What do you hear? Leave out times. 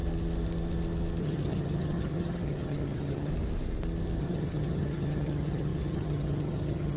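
Vespa PX 150's single-cylinder two-stroke engine running through a DRC Victory racing exhaust while riding, with heavy wind rumble on the microphone.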